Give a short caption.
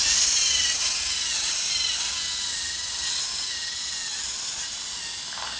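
LEGO Mindstorms NXT robot's servo motors and gear trains whining as it follows a line, the pitch wavering up and down as the motors speed up and slow down to steer.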